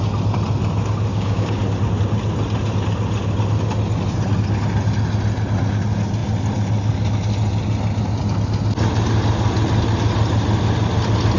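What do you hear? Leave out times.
Someca combine harvester running under load, its engine humming steadily while the belt-driven header and threshing drum work through dried sunflower heads.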